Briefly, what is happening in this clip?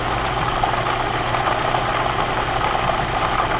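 Food processor motor running steadily, starting a moment in, as it purées strawberries and banana into a smooth ketchup.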